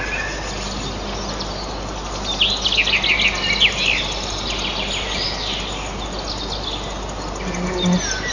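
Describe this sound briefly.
Outdoor birdsong: several wild birds singing and calling in varied short phrases and trills over a faint background hiss.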